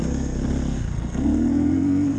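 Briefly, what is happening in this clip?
Dirt bike engine being ridden hard around a motocross track: the revs climb and fall again and again as the throttle is opened and rolled off through the gears, heard from the rider's helmet camera.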